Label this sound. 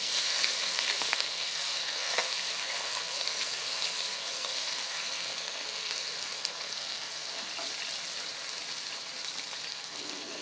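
frying food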